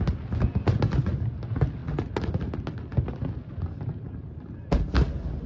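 Aerial fireworks shells bursting in quick succession, a dense run of bangs and crackles that thins out briefly past the middle, then two heavy booms close together near the end.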